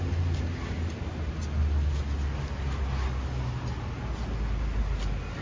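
Low, steady rumble of a motor vehicle's engine running close by in street traffic, its pitch drifting slightly, with a few faint clicks of a cleaver cutting through pancake onto a wooden board.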